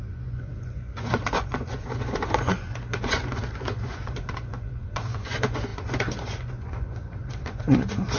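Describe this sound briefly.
Handling noise from a mounted talking fish plaque being turned over and fumbled on a wooden surface: scattered clicks, knocks and scrapes.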